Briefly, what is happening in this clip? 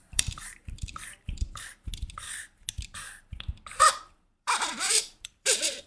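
Hands unscrewing the threaded metal sections of a lightsaber hilt, a run of small irregular clicks and scrapes as the parts turn.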